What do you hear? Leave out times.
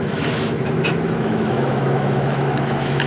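A steady low machine hum, with a few faint rustles and clicks of trading cards being handled and shuffled by hand.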